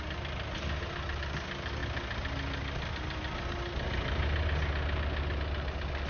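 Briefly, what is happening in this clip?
Jeep Wrangler's swapped-in 2.0 TDI four-cylinder diesel running at low speed with a steady clatter as it crawls over a rocky, muddy trail. It grows louder as it comes up close.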